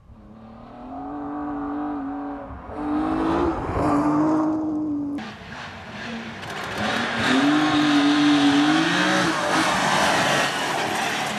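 Rally car engines revving hard on a gravel stage, the pitch climbing and dropping with gear changes as the cars approach and pass, with a hiss of gravel thrown up by the tyres. The sound cuts abruptly about five seconds in, and a second car comes through, revving and lifting off.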